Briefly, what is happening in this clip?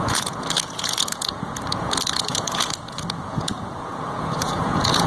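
Plastic wrappers of a chocolate bar and small wrapped toffees crinkling and crackling in quick, irregular clicks as they are handled.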